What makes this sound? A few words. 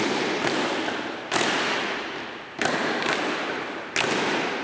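boot stamps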